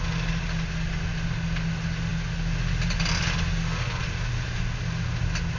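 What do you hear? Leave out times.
Steady low drone of a sailing catamaran's inboard diesel engine running under way.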